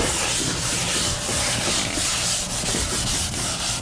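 A chalkboard eraser rubbing across a chalkboard, wiping off written chalk: a steady, high-pitched scrubbing hiss.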